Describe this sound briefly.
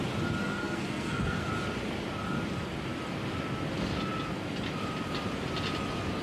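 Heavy construction machinery running with a low rumble.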